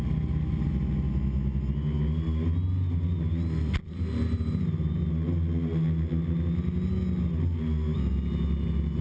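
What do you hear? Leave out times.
FPV drone's electric motors and propellers heard from its onboard camera: a loud, steady buzzing whine whose pitch rises and falls as the throttle changes.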